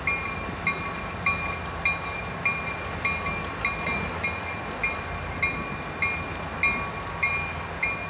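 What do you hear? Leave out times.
Loaded rail train approaching slowly behind an EMD GP40X diesel locomotive, its engine and wheels a steady low rumble.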